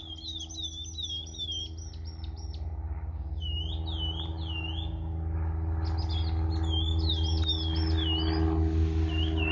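A light aircraft flying overhead, its engine drone growing steadily louder. Small birds chirp in short runs of quick repeated notes over it.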